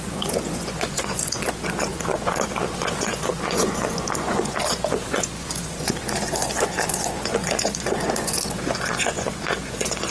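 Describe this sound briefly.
Close-miked human chewing of soft food, a mouthful of potato salad: a continuous, irregular run of wet mouth sounds and small sharp clicks.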